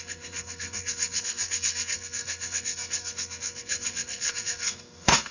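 Flat file rasping quickly back and forth, about five strokes a second, across the fuel filter plug's gasket seat on a Zenith 28 carburetor body, flattening it and taking off residue so the plug will not leak. The filing stops about five seconds in, and a single sharp knock follows.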